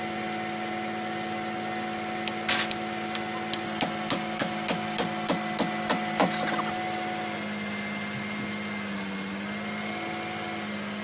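A hammer striking about a dozen times. The blows start sparse and quicken to about three a second, each a sharp, ringing crack, over the steady hum of a crane truck's idling engine.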